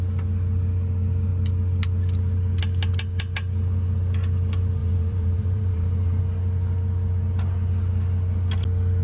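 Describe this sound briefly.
A steady low mechanical drone from a running machine, with a level higher tone riding on it. Scattered metallic clicks and clinks of hand tools on the open injector and valve gear of a Cummins engine come and go over it.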